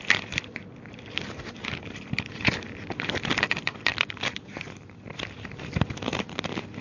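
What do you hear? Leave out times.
Irregular crackling and rustling handling noise on a microphone, with indistinct voices murmuring at times.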